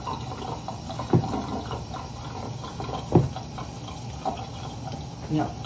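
Kitchen tap running in a thin stream into a steel sink: a steady splashing hiss. Two short, sharper sounds stand out over it, about one and a half and three and a half seconds in.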